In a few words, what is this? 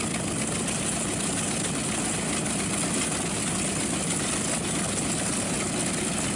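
aircraft engine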